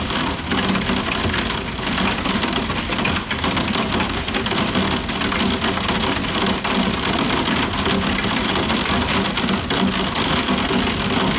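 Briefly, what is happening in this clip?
Moderate summer rain falling steadily on a roof window: a dense, even hiss of countless small drops striking the pane.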